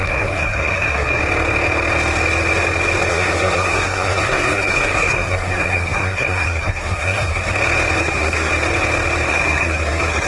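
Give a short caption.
Onboard sound of a Florida Spec Modified (sling shot) race car's engine running at racing speed, loud and steady.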